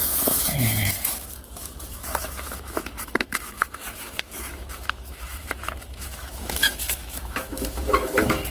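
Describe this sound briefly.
Irregular clicks, crackles and rustles from handling things beside a small camp brazier burning pine cones.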